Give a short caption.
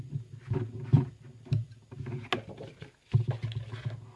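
Metal palette knife scraping along the dried hot-glue edge of a watercolour paper pad, in irregular strokes with small clicks, mixed with the rustle of the pad being handled.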